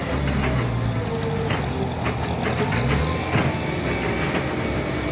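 A single-drum road roller's diesel engine running steadily as the machine works, with scattered clanks and knocks from the earthworks machinery.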